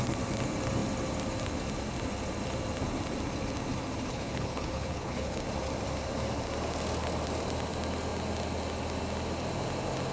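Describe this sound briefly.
Cirrus SR22's six-cylinder piston engine and propeller running steadily at low power, heard from inside the cabin.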